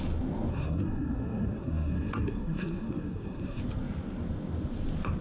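Kitchen knife slicing through a soft, fluffy white food on a wooden cutting board: the blade taps the board three times, roughly every three seconds, with faint soft strokes of the blade between the taps.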